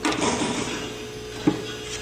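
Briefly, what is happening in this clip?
Clicks, knocks and rustles from working a Maier-Hancock 16mm hot splicer by hand: its clamps being released and the freshly cemented film being handled. These come as about eight separate short sounds over a steady faint hum.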